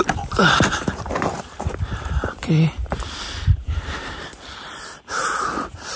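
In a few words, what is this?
breathing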